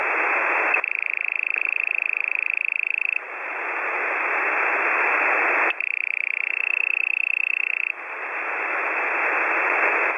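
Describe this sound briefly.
Shortwave radio signal received in upper-sideband mode on an online software-defined receiver.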